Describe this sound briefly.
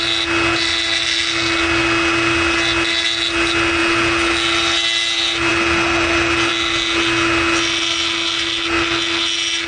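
Dremel rotary tool running steadily with a small bit grinding into a plastic model panel, a constant motor hum with a high whine over it, dipping briefly a few times as the bit is eased off the plastic. The bit is carving out a rectangular window opening, softening the plastic as it cuts.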